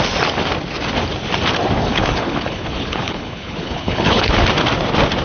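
Gale-force wind gusting against a small tent, the tent fabric shaking, flapping and crackling, with wind buffeting the microphone; a stronger gust comes about four seconds in.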